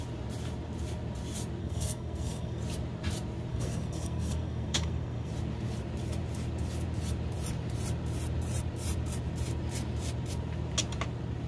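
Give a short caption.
A brush's bristles rubbing over a maple burl vase as a glossy finish is brushed on, in many short strokes in quick succession, over a steady low hum.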